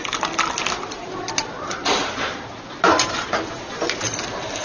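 Hot agar agar and tender coconut mixture poured from a pan into a steel tray: quiet splashing with scattered light clicks and taps.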